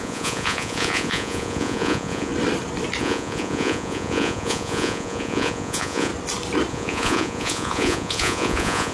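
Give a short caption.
Close-miked crunching and chewing of shaved ice coated in matcha and milk powder, a dense run of irregular crisp crunches as each mouthful is bitten and ground.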